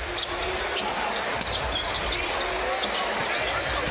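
Steady crowd noise in a basketball arena during live play, with a basketball dribbling on the hardwood court.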